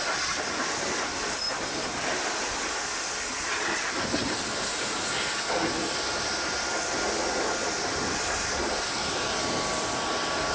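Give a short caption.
Pressure washer jet spraying water onto a muddy tractor tyre and rear hitch.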